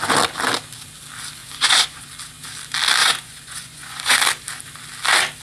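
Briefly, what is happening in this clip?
Wet, soapy kitchen sponge, a green scouring pad on yellow foam, being squeezed and ripped apart by hand.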